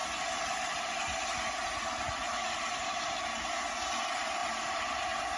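Steam locomotive 60007 Sir Nigel Gresley, an LNER A4 Pacific, standing at the platform, with a steady hiss of escaping steam.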